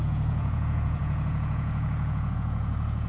recorded june 30th, 2008.
project: "hasenbrot - a private sound diary"
Ruppichteroth, Germany